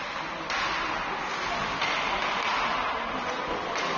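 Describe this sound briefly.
Ice hockey play on an indoor rink: a run of about eight sharp clacks of sticks and puck, irregularly spaced, each ringing out in the hall's echo.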